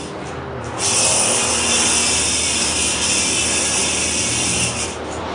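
A yo-yo spinning on its string while it is worked into a string mount, a steady high whirring hiss. It starts about a second in with the throw and stops about a second before the end, when the yo-yo is bound back up.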